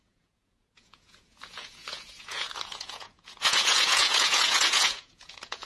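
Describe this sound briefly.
Paper candy tubes handled and shaken close to the microphone: two long bursts of dense crackling and rattling.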